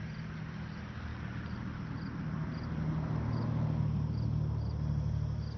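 A low motor hum, like a running engine or machinery, swells in the middle and fades away near the end, with crickets chirping faintly and regularly in the background.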